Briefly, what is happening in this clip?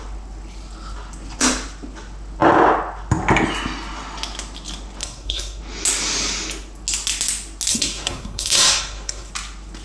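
Plastic spice jars being handled and opened.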